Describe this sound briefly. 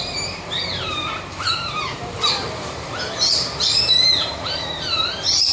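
Young puppies whimpering and squealing.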